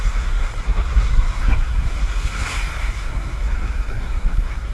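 Turbulent river water rushing and splashing around a sit-on-top kayak's hull in the rough water below a tube chute, over a steady low rumble.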